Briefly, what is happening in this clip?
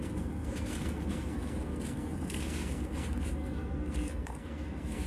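Dry sand-cement lumps crumbled by hand, with gritty crunching and loose sand pouring in hissing streams into a plastic tub.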